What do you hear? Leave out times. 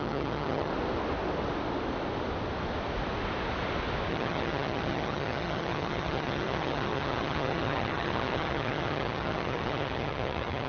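Surf washing and breaking on a sandy beach, with wind on the microphone, steady throughout.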